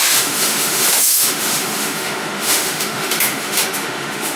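Packing paper and a plastic bag rustling and crinkling as an appliance is unwrapped by hand: two loud rustles in the first second and a half, then a few lighter crinkles, over a faint steady hum.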